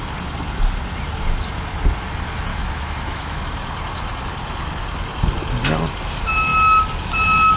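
A vehicle's reversing alarm beeping in an even pulse, about one and a half beeps a second, starting roughly two-thirds of the way in, over a low steady rumble of engines and traffic.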